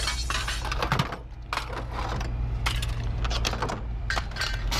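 Pieces of light-iron scrap clanking and clattering as they are pulled from a pickup bed and dropped onto the ground: a dozen or so irregular sharp knocks, over a steady low hum.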